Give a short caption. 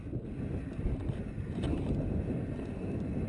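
Wind buffeting the microphone of a camera riding on a mountain bike descending a dirt trail, mixed with the tyres rolling over the ground.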